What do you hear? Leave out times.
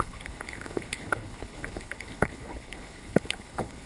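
Water lapping and splashing around a kayak, with scattered sharp knocks and clicks against the hull, over a low rumble of wind on the microphone.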